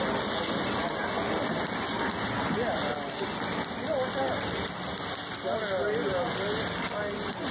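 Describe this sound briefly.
Indistinct chatter of people talking nearby, over a steady crackling noise.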